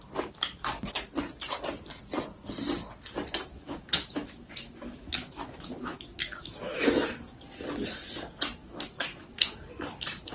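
A person chewing and biting food close to the microphone: irregular clicks and crunches, several a second.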